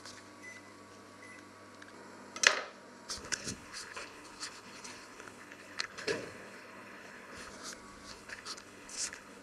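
Steady low hum of a kitchen appliance, with a few scattered knocks and clinks of stainless steel pots and lids being handled, the loudest about two and a half seconds in.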